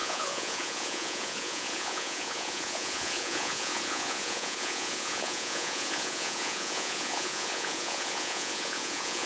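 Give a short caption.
Steady rush of a running stream, with an occasional light click over it.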